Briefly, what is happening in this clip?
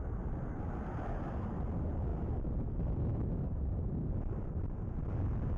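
Wind buffeting the action camera's microphone while cycling: a loud, steady low rumble.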